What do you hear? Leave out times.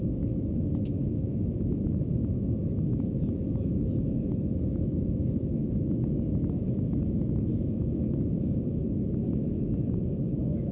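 Steady low rumble of engines and airflow inside the cabin of an Airbus A320-214 climbing after takeoff, with its CFM56 engines at climb power. A faint steady tone runs through the noise.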